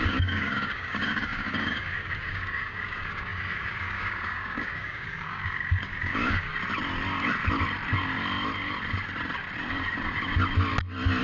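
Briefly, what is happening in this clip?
Enduro motorcycle engine running as the bike rides a rough dirt trail, with frequent short low thumps.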